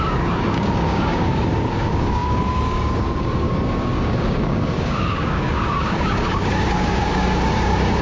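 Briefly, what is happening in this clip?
Go-kart engine running at speed through a lap, its pitch climbing along the straights and dropping briefly into each of several corners before picking up again.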